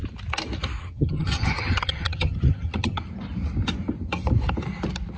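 A run of irregular sharp clicks and knocks over a low, uneven wind rumble on the microphone.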